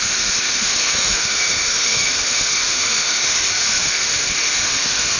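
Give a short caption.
Log band sawmill ripping through a teak log: the steady, hissing noise of the band blade cutting wood over the machine's running drive.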